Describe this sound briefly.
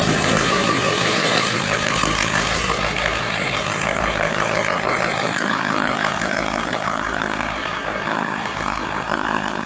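An electric microlight trike's motor and propeller going to full power for takeoff.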